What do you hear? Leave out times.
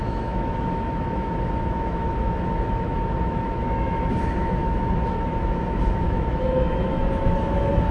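Inside a Keikyu 1500-series train car stopped at a platform.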